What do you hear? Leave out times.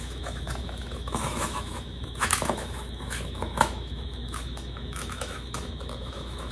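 Gorilla tape being pulled off the roll in short rips and pressed onto bent cardboard.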